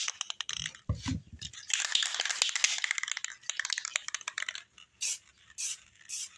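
Aerosol spray can being shaken, its rattle coming about twice a second over the last couple of seconds. Before it come a few knocks of things being handled and a hiss of about three seconds.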